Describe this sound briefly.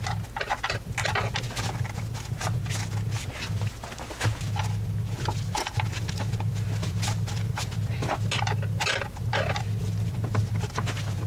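Irregular clicks, taps and knocks of hand tools and metal parts being handled in a car's engine bay as a VANOS solenoid is worked out of the engine, over a steady low hum.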